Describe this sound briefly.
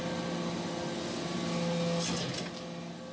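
Hydraulic metal-chip briquetting press running: a steady hum from its hydraulic power unit.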